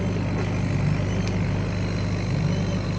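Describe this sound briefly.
CO2 laser cutting machine at work cutting plywood: a steady low hum from its running extraction fan and air-assist pump, with faint brief whirring tones as the stepper motors move the laser head.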